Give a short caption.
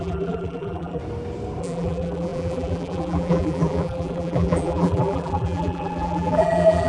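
Kawasaki C151 electric metro train picking up speed: the traction motors' whine climbs slowly in pitch over the running noise of the wheels.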